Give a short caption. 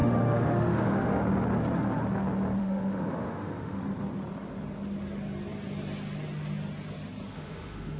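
Tupolev Tu-95MS bomber's four turboprop engines with contra-rotating propellers passing low overhead, a deep steady drone of a few low tones over a rushing noise.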